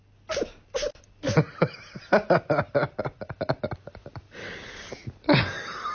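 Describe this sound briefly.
Cat sneezing repeatedly, set off by fingers touching its nose.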